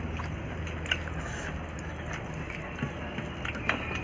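People eating rice by hand from steel plates: soft chewing and a few light clicks of fingers and food against the metal, about a second in and near the end, over a steady low hum.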